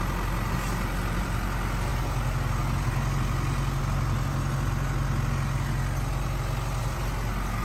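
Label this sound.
vehicle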